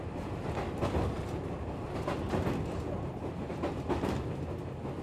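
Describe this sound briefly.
Fuji Kyuko 6000 series electric train (ex-JR East 205 series) running, heard from inside the car: a steady rumble with irregular clacks as the wheels pass over rail joints.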